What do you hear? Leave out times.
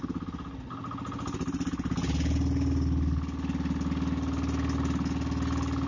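Engine of a motorized outrigger boat (banca) running steadily under way.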